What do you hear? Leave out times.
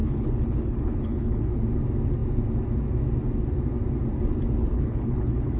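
A Dacia car driven at a steady speed, heard from inside the cabin: its engine hum and tyre and road noise blend into an even low rumble.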